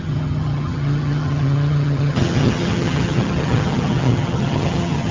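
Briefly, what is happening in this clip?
Toro TimeCutter SS5000 zero-turn riding mower running at full throttle while mowing tall grass with the blades engaged: a loud, steady engine note that shifts abruptly several times between a smoother and a louder, rougher sound.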